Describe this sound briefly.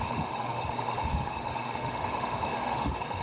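Small capacitor-run exhaust fan switching on and running: the motor's steady whir with its plastic blade spinning and a constant rush of air.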